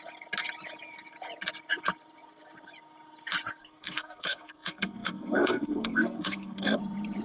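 Kitchen knife slicing shallots on a plastic cutting board: irregular sharp knocks of the blade striking the board, the loudest about three, four and six seconds in. A low drone sounds underneath from about five seconds in.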